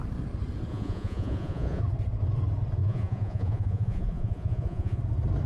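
Motorcycle riding steadily on the road, its engine running under a continuous low rumble.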